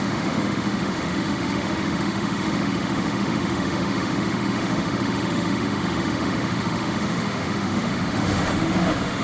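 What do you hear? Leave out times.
1999 NovaBus RTS transit bus heard from on board, its Cummins ISC diesel running with a steady low hum.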